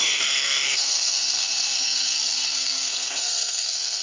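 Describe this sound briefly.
High-speed handheld rotary tool spinning an abrasive buffing wheel against a brass ice box latch, polishing it: a loud, steady, high-pitched whine that starts suddenly and shifts in tone a few times.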